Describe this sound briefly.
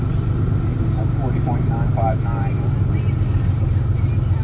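1988 Porsche Carrera 3.2's air-cooled flat-six idling steadily, heard from inside the cabin. A public-address announcer's voice is faint in the background.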